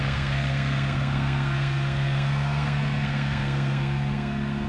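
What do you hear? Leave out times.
IHI 50NX midi excavator's diesel engine running under hydraulic work as the boom and bucket are moved.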